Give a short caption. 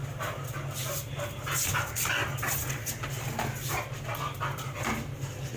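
Labrador retriever whining and yipping in short, high, bending cries during rough play.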